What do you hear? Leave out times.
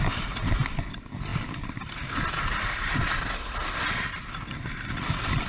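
Skis scraping and chattering over rock-hard, overnight-frozen snow, with a few sharp knocks as they hit bumps and ridges.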